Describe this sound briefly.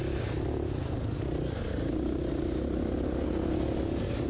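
Dirt bike engine heard from on the bike as it is ridden around a motocross track, the revs rising and falling over and over through the corners and straights.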